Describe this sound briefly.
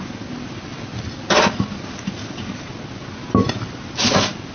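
Cookies being rolled in cinnamon sugar in a glass bowl.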